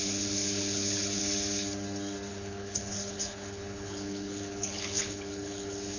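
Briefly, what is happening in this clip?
Electric potter's wheel humming steadily as it turns, with patches of hissing scraping from a wooden tool and fingers working the wet clay dish on the wheel.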